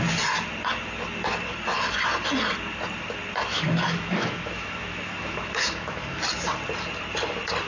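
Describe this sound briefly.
A spoon stirring curry and chilli powder into hot water in a bowl, mixing it into a paste, with irregular scraping and sharp clinks of the spoon against the bowl.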